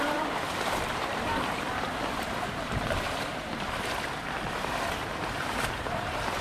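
Floodwater sloshing and splashing around the legs of someone wading through it, with wind rumbling on the microphone.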